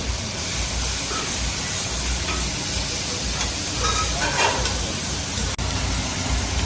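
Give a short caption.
Buffalo steaks and corn cobs sizzling in a ridged cast-iron grill pan: a steady frying hiss with a low rumble underneath.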